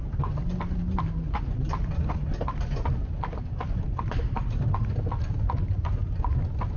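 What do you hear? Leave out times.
A carriage horse's hooves clip-clopping on a paved path in a steady, even rhythm.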